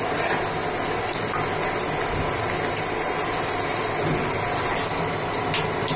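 Cabbage pakora batter deep-frying in a pan of hot oil: a steady sizzle with scattered small pops and crackles.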